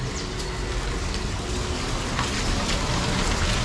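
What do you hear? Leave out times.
Rain pattering on a wet city street, with a steady low rumble of traffic.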